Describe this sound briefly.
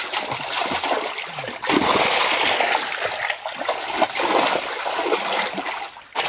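Splashing and sloshing of shallow, muddy pond water as fish are caught by hand and dropped into a plastic basin.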